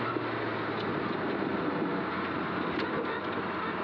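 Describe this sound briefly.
Mazda 323 rally car heard from inside the cabin, its engine running at a steadily lower pitch as the car slows after the stage finish, over the hiss of tyres on gravel.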